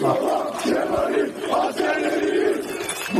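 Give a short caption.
A large crowd of newly commissioned army lieutenants shouting slogans together in loud, surging waves.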